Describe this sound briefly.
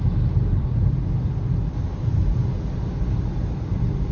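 Steady low rumble of a car at motorway speed on a wet road, heard inside the cabin: tyre and road noise with the engine underneath.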